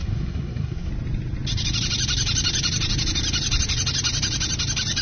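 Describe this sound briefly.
Styrofoam rubbed against a drinking glass in quick scratchy squeaks, a bird-trapper's lure that imitates the distress call of a caught bird to draw in sunbirds.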